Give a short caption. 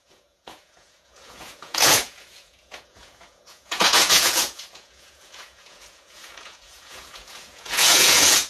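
Shiny wet-look leggings fabric being handled and torn.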